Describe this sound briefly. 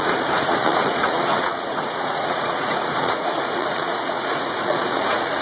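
Hail and heavy rain pelting down: a dense, steady clatter of countless hailstone impacts.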